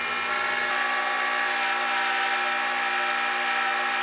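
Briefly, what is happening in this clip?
Small benchtop wood lathe's electric motor running with a steady whine, with the hiss of a hand-held sanding pad pressed against the spinning wooden workpiece.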